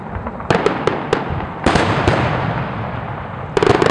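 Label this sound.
fireworks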